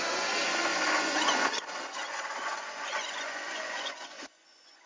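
Metal lathe cutting the weld on a rear axle hub flange: the tool scrapes against the spinning steel with a wavering squeal. About two seconds in the squeal gives way to a rougher, steadier cutting noise.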